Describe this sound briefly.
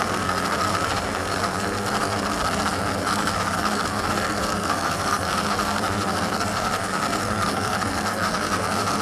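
Electric motors and propellers of a multirotor drone, picked up by its on-board camera: a loud, steady whine and buzz as it climbs.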